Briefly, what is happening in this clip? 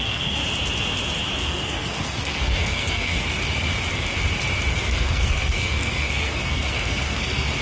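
Steady, high-pitched insect drone in the forest.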